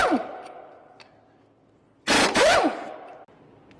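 Impact wrench hammering in two short bursts about two seconds apart, its motor whine bending in pitch as the trigger is pulled and let go, then a brief snap near the end. It is running the bolts out of a Toyota Tacoma front differential housing.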